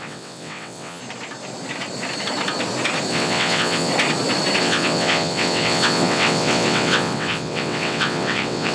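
Saxon-Meyer 0-4-4-0 compound articulated narrow-gauge steam locomotive moving slowly, with steam hissing and many small clanks from its running gear, growing louder over the first few seconds.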